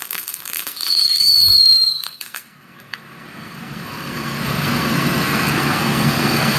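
Brothers V3P Volcano ground firework crackling and spitting sparks, then giving a loud whistle lasting about a second that falls slightly in pitch, a few last cracks, and burning out about two and a half seconds in. After that a steady low rumble comes up and slowly grows louder.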